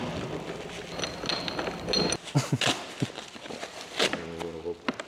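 Plastic bubble wrap and foam packaging rustling and crinkling as it is pulled off a new motorcycle's handlebars, with scattered sharp clicks and knocks of handling.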